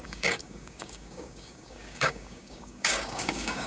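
Metal ladle knocking and scraping against a metal cooking pot while stirring kare-kare stew: a few sharp clinks, the loudest about two seconds in, with a short stretch of stirring noise about three seconds in.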